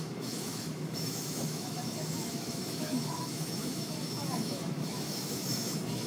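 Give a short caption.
Subway train running, heard from inside the carriage: a steady rumble of wheels on the track with a high-pitched wheel squeal that comes and goes.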